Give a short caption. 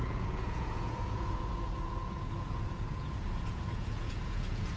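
Motor vehicle engines running close by in slow road traffic, the low engine note rising and falling.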